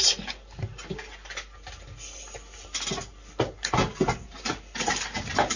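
A pet dog making a few short sounds among scattered clicks and knocks.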